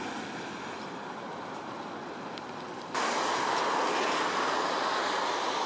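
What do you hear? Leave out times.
Fire engine siren wailing.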